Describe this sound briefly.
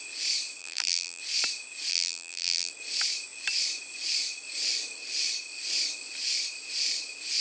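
Night insects calling.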